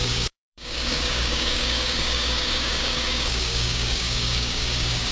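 Tap water running from a kitchen faucet into a metal stock pot in the sink: a steady hiss, with a brief dead gap just under half a second in, over a low steady hum.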